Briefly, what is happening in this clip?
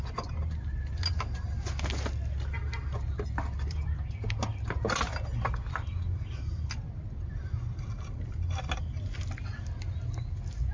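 Metal clinks and knocks as a motorcycle's stator cover is worked loose and pulled off the engine case by hand.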